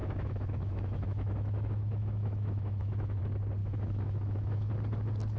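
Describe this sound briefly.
Chevrolet Suburban driving through fresh snow, heard from low on the vehicle's side: a steady low drone from the engine and tyres, with snow spraying off the tyres and wind on the microphone.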